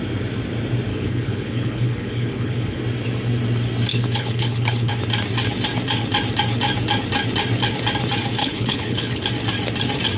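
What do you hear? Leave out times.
Wire whisk stirring a thick, cooking ube mixture in a metal pot, its wires scraping and ticking against the pot in quick, steady strokes, over a low steady hum.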